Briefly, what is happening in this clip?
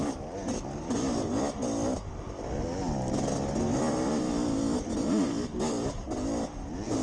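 Two-stroke dirt bike engine being ridden hard, its pitch rising and falling over and over as the throttle is worked and gears change.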